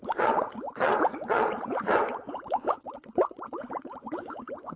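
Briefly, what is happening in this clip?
Bubbling water.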